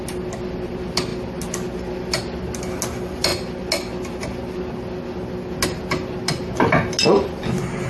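Torque wrench's ratchet clicking in single, irregular clicks as it is worked on an AR-15 barrel nut. About six and a half seconds in come two louder metallic knocks as the wrench is taken off the nut.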